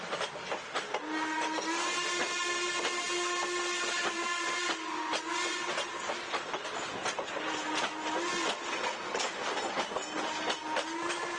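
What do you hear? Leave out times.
Steam whistle of Baldwin 0-6-0 locomotive no. 58 blowing a long blast, a short blast and another long blast.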